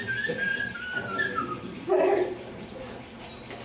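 A man whistling a wavering note that slides and steps downward in pitch for almost two seconds, mimicking a dove speeding past a car. A short loud burst follows about two seconds in.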